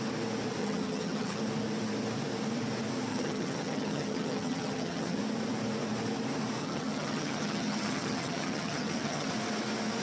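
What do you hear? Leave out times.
Loud, steady mechanical roar with a constant low hum, unchanging throughout, like a large motor or blower running.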